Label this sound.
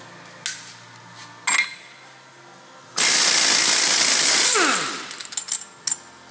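impact wrench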